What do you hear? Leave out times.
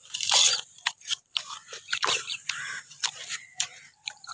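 Raw sugarcane stalk being bitten and chewed.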